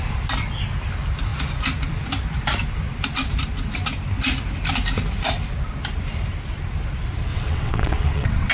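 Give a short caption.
Irregular light metallic clinks and clicks as clutch plates are stacked by hand into the clutch pack of a Nissan RE0F11A CVT, over a steady low hum.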